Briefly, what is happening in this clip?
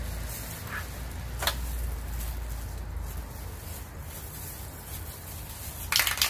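Handling noise of a plastic-gloved hand wiping wet spray paint off a portable gas burner with a cloth over newspaper.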